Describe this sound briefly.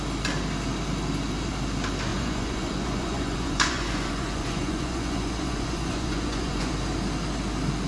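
Steady rushing roar of a gas burner under a large steel karahi. Now and then a metal paddle clanks against the pan as grated carrots and sugar are stirred.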